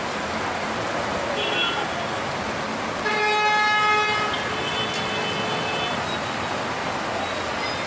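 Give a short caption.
Traffic driving through a flooded street in the rain: a steady hiss of rain and tyres in water, with several short car horn honks.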